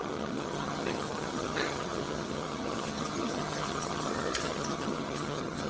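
Tomatoes, capsicum and coriander stems sizzling in hot oil in a pan, a steady hiss, while a steel spoon stirs them and clinks against the pan a few times.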